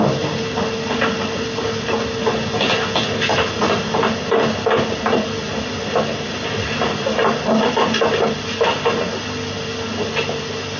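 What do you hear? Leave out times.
Irregular knocks and clicks.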